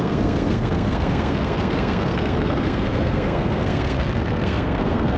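Loud, steady rush of wind buffeting the microphone, with tyre and road noise from a moving car.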